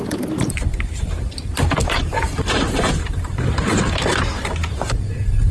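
Adhesive tape being pulled off the roll and wrapped around a car wiring harness: a series of short crackles and clicks, the sharpest about two seconds in and another cluster near four seconds.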